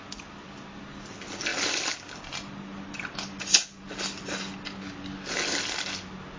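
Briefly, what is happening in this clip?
Eating sounds: slurping from a stainless steel bowl of cold young-radish kimchi noodles (yeolmu naengmyeon) in several short bursts, with chewing between them. A few sharp clinks of a metal spoon against the bowls.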